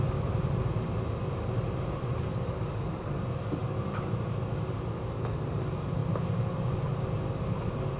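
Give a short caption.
Opened Ricoh photocopier switched on and idling.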